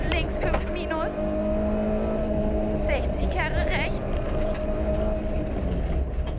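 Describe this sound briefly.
Suzuki Swift Sport rally car's 1.6-litre four-cylinder engine at full stage pace, heard from inside the cabin: the engine note climbs as it revs out through the gears and drops each time the driver shifts or lifts for a corner, over and over.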